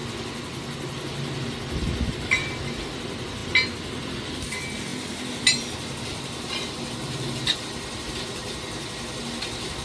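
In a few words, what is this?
hydraulic press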